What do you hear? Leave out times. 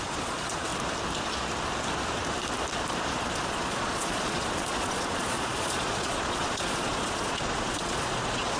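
Steady gentle rain falling, with scattered sharp drops standing out.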